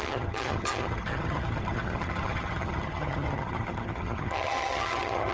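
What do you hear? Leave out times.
Diesel freight locomotives passing close and very loud, with heavy low engine rumble.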